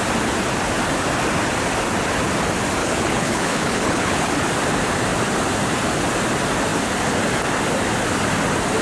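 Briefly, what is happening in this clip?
A waterfall pouring down into its plunge pool, a loud, steady, unbroken rush of water.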